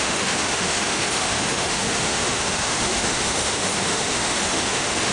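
Waterfall pouring into a pool: a steady, even rush of falling water with a strong high hiss.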